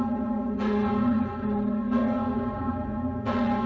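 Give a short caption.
The great church bell, tuned to G-sharp and cast in 1781 by Jakob Mathis Rageth of Chur, swinging and tolling on its own.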